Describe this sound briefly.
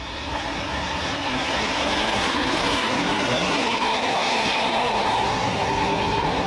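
Class 37 diesel locomotives with English Electric engines hauling a test train through a station at speed. The engine and wheel noise builds as the train approaches, stays loud and steady as the locomotive and coaches pass close by.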